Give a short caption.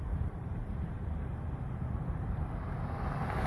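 Steady low rumble of a vehicle driving along a road.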